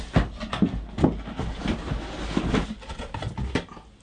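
Cardboard kit box being opened: the lid worked loose and lifted off, with rustling and a run of sharp taps and knocks.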